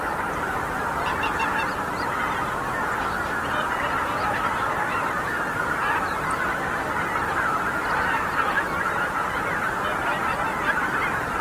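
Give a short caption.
A huge flock of greater white-fronted geese calling in flight: a dense, unbroken chorus of many overlapping calls.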